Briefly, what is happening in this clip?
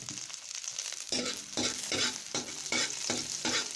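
A metal ladle scrapes and taps against a metal wok as onion and garlic are stirred in sizzling oil, and the pan rings briefly with each stroke.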